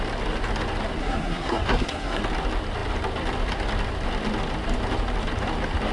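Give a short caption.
Steady rain falling on a window pane, with a low steady hum beneath it.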